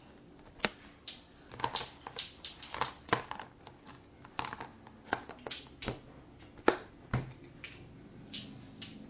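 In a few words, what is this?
plastic container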